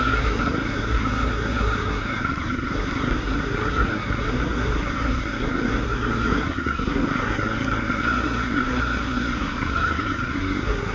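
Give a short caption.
ATV engine running steadily while riding along, its pitch shifting a little with the throttle now and then.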